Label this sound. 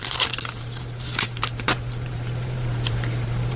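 foil wrapper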